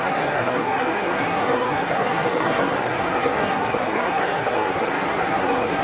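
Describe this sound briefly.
Steady flight-deck noise of an Airbus A320-214 climbing out: an even rush of air over the cockpit with a constant hum underneath.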